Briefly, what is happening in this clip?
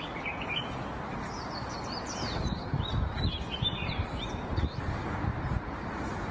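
Small birds chirping and tweeting in short scattered calls over a steady outdoor background hiss.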